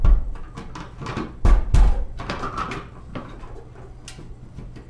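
A hand strikes the hard plastic wall panel of a PIKO G-scale building kit to force its edge into a slot that is too tight. There are a few sharp knocks, the loudest pair about two seconds in, then lighter clicks and taps of the plastic parts.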